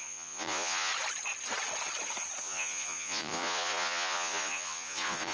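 Water splashing as macaques jump into and through a shallow river: a splash about half a second in, a bigger one around the middle, and another near the end, over a faint steady high-pitched whine.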